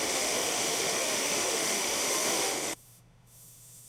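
Handheld gas torch flame hissing steadily while heating a copper pipe joint for soldering, then cutting off abruptly about two and a half seconds in.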